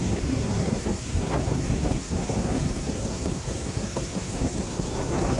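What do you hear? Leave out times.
Heavy rain pouring onto a paved street and square, a steady hiss, with gusts of wind buffeting the microphone.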